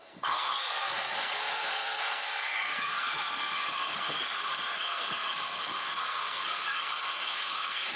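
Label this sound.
circular saw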